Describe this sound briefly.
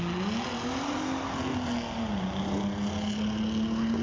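Banger racing car engine on the track, its note rising and falling as the driver revs and eases off, over a steady background rush.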